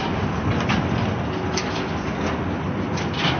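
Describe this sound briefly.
Concrete mixer with its attached material hoist running steadily, the drum churning, with irregular sharp clanks and knocks through the rumble.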